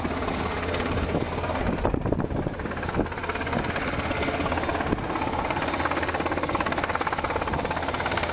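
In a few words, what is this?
engine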